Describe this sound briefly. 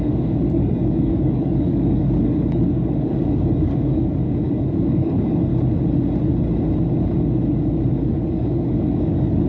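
Jet airliner cabin noise in flight: the steady drone of the engines and rushing air heard from a window seat, strongest as a low hum.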